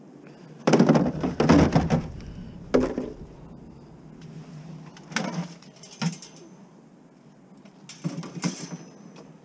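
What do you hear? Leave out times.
Metal wire shelving racks and other scrap metal clanking and rattling as they are dropped and shifted into a plastic tub.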